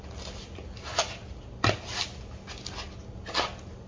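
Metal pastry blender cutting chilled butter into a dry panko, cracker and Parmesan crumb mixture in a plastic bowl: a few short, irregular scraping crunches.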